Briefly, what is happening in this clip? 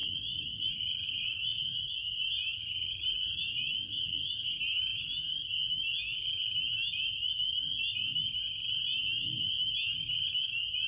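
Chorus of many small frogs calling at once: a continuous high-pitched mass of short, overlapping rising notes.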